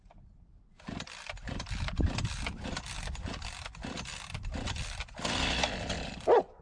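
Two-stroke Echo chainsaw being pull-started: repeated rasping pulls of the recoil starter with the engine cranking over but not yet running, and a short louder burst near the end.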